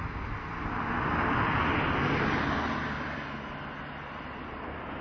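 Jet noise from a formation of nine BAE Hawk T1 jet trainers flying past. It is a steady rushing sound that swells to its loudest about two seconds in, then slowly fades.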